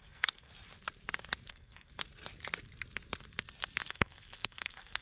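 Wood campfire crackling, with many sharp, irregular pops and snaps over a faint hiss, while a greased pan heats on the fire.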